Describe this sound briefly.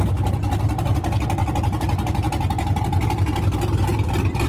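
A V8 engine running loudly and steadily in an open engine bay.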